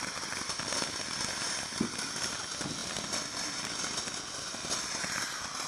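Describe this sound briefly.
Ground fountain fireworks spraying sparks with a steady hiss and crackle.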